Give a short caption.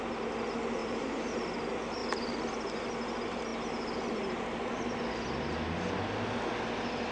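Outdoor city ambience: a steady rumble of traffic with small birds chirping in short high runs.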